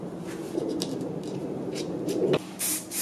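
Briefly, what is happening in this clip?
Table saw running with a steady whine, its blade cutting a small piece of hardwood in two loud noisy passes.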